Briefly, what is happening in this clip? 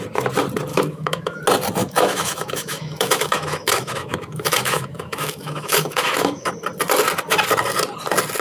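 A cardboard shipping box being opened by hand: a pointed tool scraping and cutting through packing tape, with tape tearing and cardboard rubbing in irregular scratches and clicks.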